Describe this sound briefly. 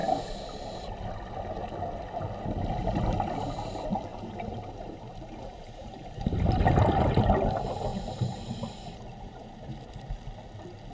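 Scuba regulator breathing heard underwater.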